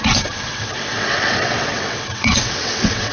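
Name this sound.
computer mouse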